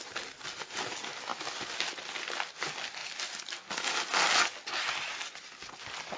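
Plastic courier mailer bag crinkling and rustling as it is handled and pulled open by hand. It is loudest about four seconds in.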